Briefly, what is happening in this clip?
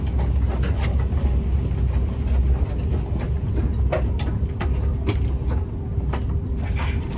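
Steady low rumble inside a KTX high-speed train carriage, with a faint steady hum over it and scattered light clicks and knocks.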